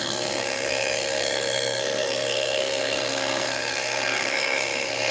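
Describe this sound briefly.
Table saw running with a dado stack cutting a stopped rabbet in a board.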